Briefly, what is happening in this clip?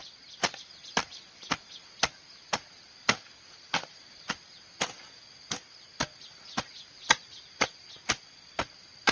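Hand hoe chopping into grassy turf and soil.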